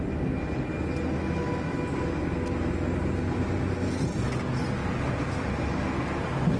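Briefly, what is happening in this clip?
A car driving along a road: steady engine and tyre rumble heard from inside the car.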